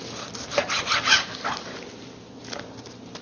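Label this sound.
knife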